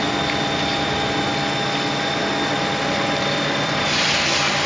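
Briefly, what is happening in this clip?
CNC turning lathe (Hardinge T42 with servo turret) running a cut on a chucked metal part: steady spindle and machine hum with a thin high whine.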